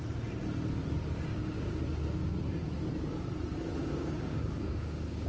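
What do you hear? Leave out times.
Steady low hum of motor vehicle engines running, with road noise.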